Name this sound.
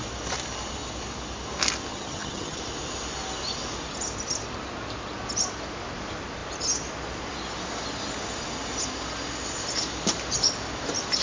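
bird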